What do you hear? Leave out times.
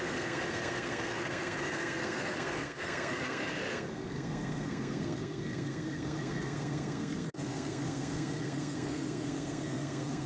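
Steady hum of a running air compressor under the hiss of a compressed-air paint spray gun.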